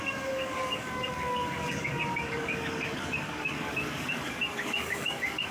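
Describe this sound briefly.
Industrial yard ambience.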